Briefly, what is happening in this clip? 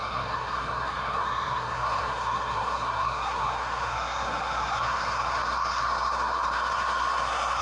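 HO-scale model train running: covered hopper cars rolling along the track with a steady rolling noise and whine.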